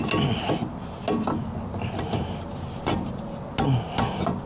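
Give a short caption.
Scattered sharp metallic clinks and knocks, about eight of them at irregular intervals, as a brake caliper is fitted over the rotor onto a Jeep Cherokee XJ's front steering knuckle.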